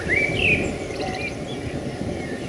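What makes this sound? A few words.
bird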